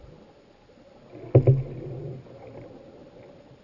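A sharp knock heard underwater about one and a half seconds in, ringing on with a low hum for under a second, over muffled underwater water noise.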